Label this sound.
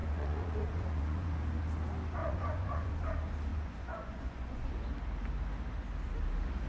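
dog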